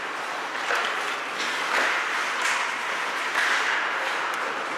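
Ice hockey play at the boards: a steady arena din with several sharp knocks and cracks of sticks, puck and players hitting the boards and glass.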